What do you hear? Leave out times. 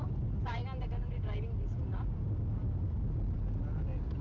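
Steady low road and engine rumble of a car being driven, heard from inside the cabin.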